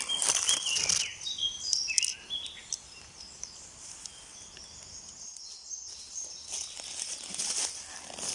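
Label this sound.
birds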